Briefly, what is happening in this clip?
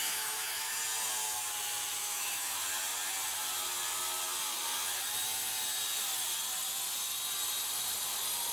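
4.5-inch angle grinder with a masonry diamond blade cutting a slit through a steel stud track: a steady motor whine with the rasp of the blade biting into the metal.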